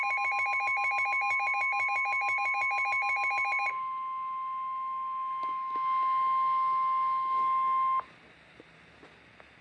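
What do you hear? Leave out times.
NOAA weather radio receivers going into alert.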